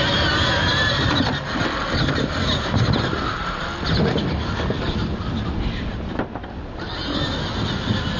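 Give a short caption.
Radio-controlled monster trucks racing on a dirt track: motors and gears whining, the pitch wavering up and down with the throttle, over the rush of tyres on dirt.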